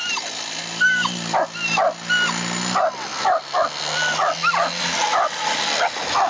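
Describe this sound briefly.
Border collie–kelpie cross barking over and over in short excited volleys, with high whines between some barks, as it is held back eager to chase the lure.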